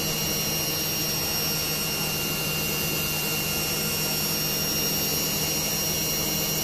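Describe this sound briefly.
LG WD-10480NP front-loading washing machine on its spin cycle: the drum spinning at a steady speed, giving a steady hum with a thin whine above it.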